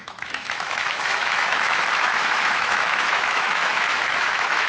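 Audience applauding a keynote demo, building up over about the first second and then holding steady.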